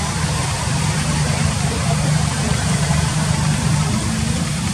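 A steady low engine hum, like a vehicle idling, with an even hiss over it.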